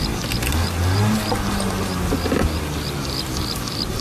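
Insects chirping in a steady, even rhythm, about three high chirps a second, with a single sharp knock a little past the middle.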